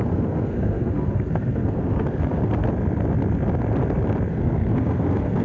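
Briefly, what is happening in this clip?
Wind buffeting the microphone on a moving Yamaha Aerox V2 scooter, with the scooter's engine and freshly cleaned CVT running steadily under it.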